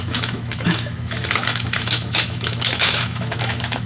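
Paper mail packaging being handled and opened by hand, crinkling and rustling in quick, irregular crackles.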